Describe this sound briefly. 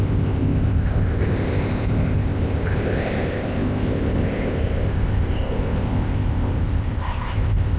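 City street traffic rumbling steadily.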